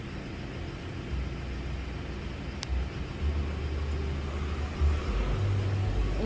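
Ford hatchback car driving slowly up over paving, its engine and tyres running under a low rumble that grows louder as it nears. Near the end a voice calls out with a short rising cry.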